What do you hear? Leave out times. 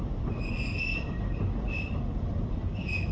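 Alishan Forest Railway narrow-gauge train running on a curve, heard from inside a carriage.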